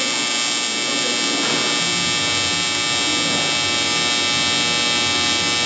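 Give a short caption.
AC TIG welder arc on aluminium tubing, a steady electrical buzz with a bright high edge.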